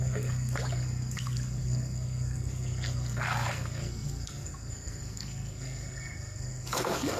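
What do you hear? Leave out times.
Water sloshing and splashing at the edge of a river as a rope stringer of fish is drawn out of it, with several short splashes.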